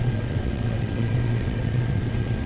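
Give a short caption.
Seoul Subway Line 4 train heard from on board: a steady rumble.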